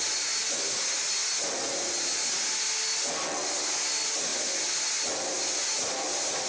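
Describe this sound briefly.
Hammer drill chiselling a groove into a gypsum-slab wall.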